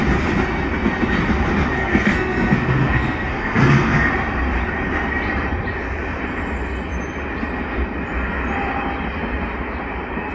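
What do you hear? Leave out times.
Tail end of a freight train of oil tank cars rolling away on the rails: wheel rumble and clatter.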